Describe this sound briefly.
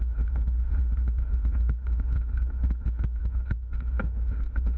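Wind buffeting the microphone of a camera on a mountain bike riding a dirt singletrack, a heavy steady rumble, with the bike's frequent rattles and knocks over the bumpy trail.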